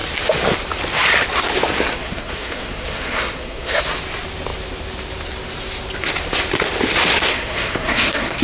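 Canvas rucksack and its webbing straps rustling and scraping as the pack is taken off and hung on a stick against a tree trunk, in two bouts with a quieter stretch between.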